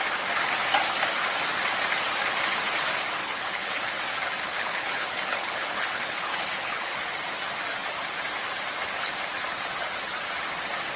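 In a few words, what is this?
rain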